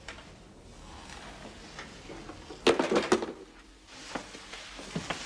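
Red telephone handset set down onto its cradle: a short clatter of sharp knocks about three seconds in, followed by a few lighter clicks.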